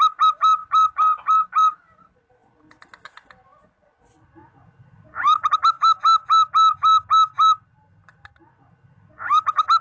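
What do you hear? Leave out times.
Female zebra dove calling for a male.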